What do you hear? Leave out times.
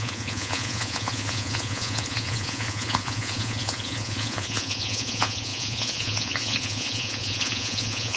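Fish roe frying in oil in a non-stick pan: steady sizzling with scattered crackles over a low hum.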